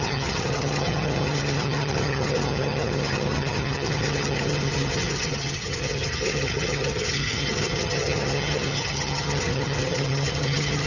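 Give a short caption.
Stick-welding arc of a 6011 electrode burning steadily and loudly, crackling and hissing as the rod is whipped out and back along the joint.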